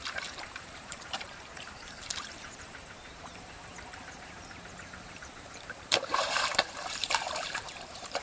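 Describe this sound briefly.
Shallow muddy paddy water splashing and sloshing in irregular bursts as someone wades through it and gropes in it by hand for fish.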